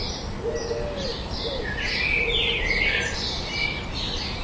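Forest birdsong: many quick high chirps and sweeps from songbirds, and in the first two seconds a lower dove-like cooing call repeating. Underneath runs the steady low rush of a forest stream.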